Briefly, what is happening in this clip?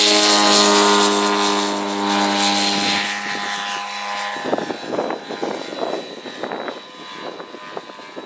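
Radio-controlled model tow plane's engine at full throttle, holding a steady pitch as the aero-tow climbs away.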